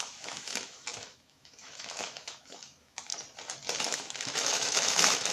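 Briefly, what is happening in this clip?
Clear plastic cereal bag crinkling as it is handled, in stretches broken by short pauses.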